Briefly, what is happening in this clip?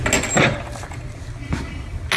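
A metal tool and retaining pin clinking and rattling against a clear plastic valve body as the pin is worked out and the dispense tube is slid free.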